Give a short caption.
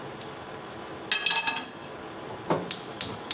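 Gas range burner being lit.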